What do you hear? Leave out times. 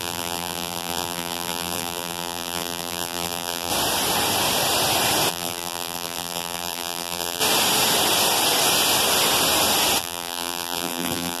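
Heavy rain pouring off the roof edges in streams and splashing onto a paved courtyard floor.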